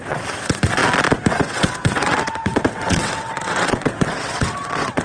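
Aerial fireworks going off: many sharp bangs in quick succession over continuous crackling, with a couple of long whistling tones near the middle.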